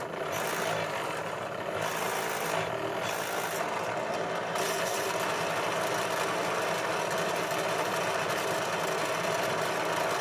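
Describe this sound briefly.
Benchtop drill press running, its twist bit cutting into a block of copper: a steady motor hum under the scraping of the bit in the metal.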